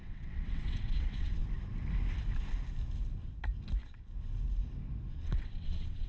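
Wind rushing over a helmet camera's microphone as skis run through deep powder: a steady low rumble with a hiss over it, broken by a few sharp knocks near the middle.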